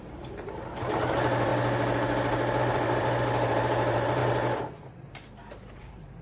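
Electric sewing machine stitching a quarter-inch seam through two layers of cotton patchwork fabric. It starts about half a second in, runs at a steady speed for about four seconds, then stops, and a single click follows.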